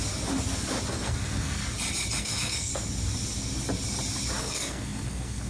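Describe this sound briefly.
Open-cell spray foam gun hissing as it sprays foam.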